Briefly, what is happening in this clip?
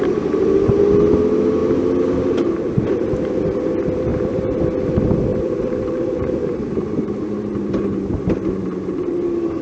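A vehicle's engine running under way, with road and wind noise.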